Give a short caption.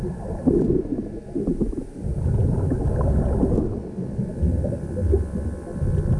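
Underwater breathing through an Air Buddy surface-supplied (hookah) regulator, heard through an underwater camera.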